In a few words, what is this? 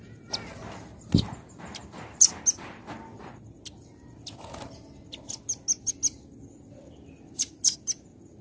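nuthatch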